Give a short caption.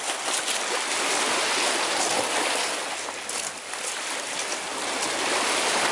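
Small sea waves breaking over rocks and washing through the pebbles.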